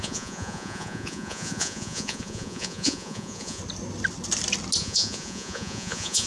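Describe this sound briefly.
Dry leaf litter crackling in scattered, irregular sharp clicks as small monkeys move over it.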